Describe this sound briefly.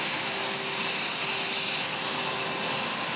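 A VH-3D Sea King helicopter's twin turboshaft engines run with its rotors turning on the ground, giving a steady high turbine whine over a constant rushing noise.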